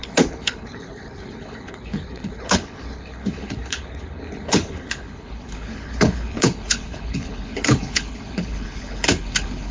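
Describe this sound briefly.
Hand staple gun fired again and again, driving staples through pond underlay into the timber sleeper edges.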